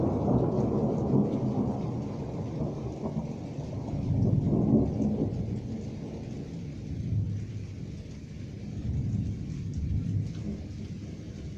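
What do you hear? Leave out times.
A long roll of thunder from a nearby thunderstorm.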